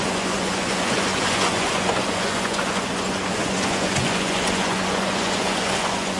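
Steady wash of sea surf on a rocky shore mixed with wind noise, with a faint steady low hum underneath.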